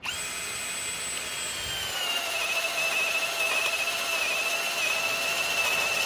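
Ryobi cordless hammer drill on its low speed boring a 1-1/2-inch wood bit through a thick wooden beam: a steady motor whine that drops in pitch about two seconds in as the bit loads the motor, then cuts off abruptly near the end as the bit catches breaking through and jolts the drill.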